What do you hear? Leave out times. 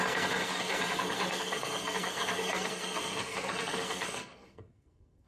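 Cordless drill boring a hole through the steel truck frame, the motor running steadily under load with the bit biting into the metal. It fades a little.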